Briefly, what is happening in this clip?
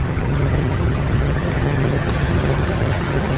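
Street traffic running steadily as a low rumble.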